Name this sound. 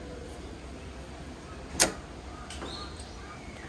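outdoor ambience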